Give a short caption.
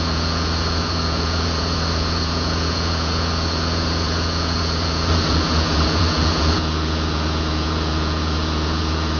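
Van's RV-6A light aircraft's piston engine and propeller droning steadily, heard from inside the cockpit in cruise flight.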